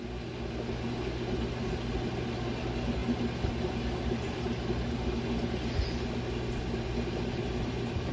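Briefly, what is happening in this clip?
BTECH handheld two-way radio on a police channel.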